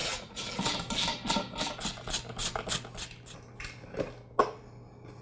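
Socket ratchet clicking in a quick steady run, about five clicks a second, as the bolts holding the air compressor pump to the tank are turned out. The clicks then slow and thin out, and there is a single sharp metal knock about four and a half seconds in.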